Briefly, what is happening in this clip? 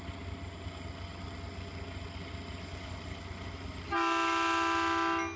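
Caltrain EMD F40PH diesel locomotive idling with a steady drone.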